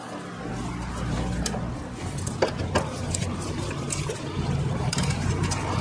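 Low, steady engine rumble of a motor vehicle running, starting about half a second in. Over it come scattered sharp metallic clicks and scrapes as a flat screwdriver levers against a scooter's rear shock-absorber mount to line up the bolt hole.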